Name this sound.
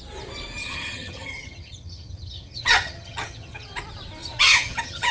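rooster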